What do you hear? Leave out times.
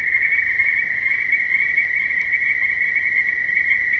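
Dense, unbroken high-pitched chorus of many frogs calling together.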